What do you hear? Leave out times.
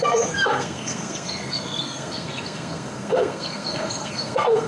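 Giant panda calling: about nine short, high bleating calls in a loose series over a steady background hiss.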